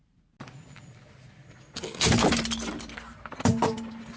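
Brittle objects cracking and shattering under a car tyre, in two loud bursts of crunching, about two seconds in and again near the end, over a faint steady hum.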